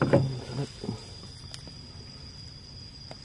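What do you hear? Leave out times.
Night insects droning at one steady high pitch.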